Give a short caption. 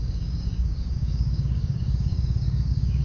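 Outdoor field ambience: steady high-pitched chirring of insects with faint repeated short chirps, over a heavy, uneven low rumble.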